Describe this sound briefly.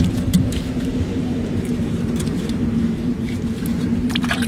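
A hoe scraping and knocking at the dirt inside a hole in a muddy clay bank: scattered sharp knocks and scrapes, over a steady low hum.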